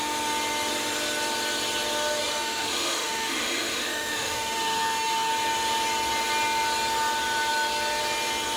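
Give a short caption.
Five-axis CNC router spindle running at a steady high pitch while its bit cuts pressed plywood, with the rasp of the cutter in the wood under the whine.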